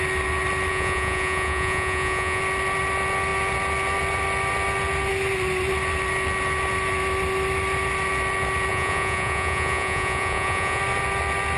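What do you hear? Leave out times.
Superbike engine held at high revs at about 300 km/h, a steady high-pitched whine that climbs only slightly, over heavy wind rush.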